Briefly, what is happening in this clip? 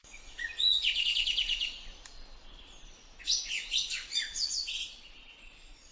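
Island Thrush (Taiwan subspecies niveiceps) singing: three phrases of quick, high chirping notes with short pauses between them, over a faint low hum.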